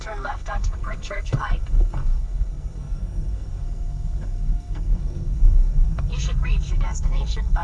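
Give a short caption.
Low, steady rumble of a car driving, heard from inside the cabin.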